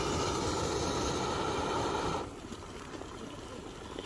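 Backpacking gas-canister stove burning with a steady rushing hiss under a pot of boiling water, then cut off abruptly about two and a half seconds in, leaving a much quieter background.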